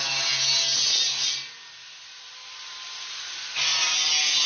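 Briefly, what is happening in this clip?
Handheld electric power tool cutting wood. It makes a few short strokes.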